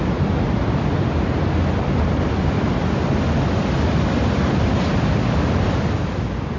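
Niagara's Horseshoe Falls plunging close by: a steady, heavy rush of falling water.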